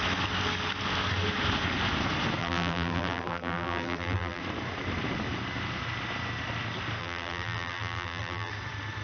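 A vehicle driving along a rough village road: steady engine hum under heavy wind and road noise on the microphone.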